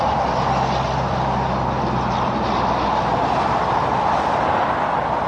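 Highway traffic passing: a tractor-trailer and cars, with a steady tyre roar and a low engine drone that fades out about halfway through.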